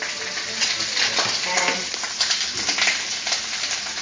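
Escarole frying in hot oil in a pan, a steady sizzle with many small crackles as the greens are stirred.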